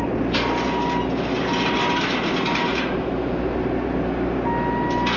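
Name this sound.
track loader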